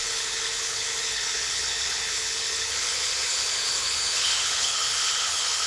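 Cordless drill running steadily, spinning an aluminium reel-stripper cone that winds fishing line off a big-game reel: a continuous motor whine with line hiss. Its tone changes and it gets slightly louder about four and a half seconds in.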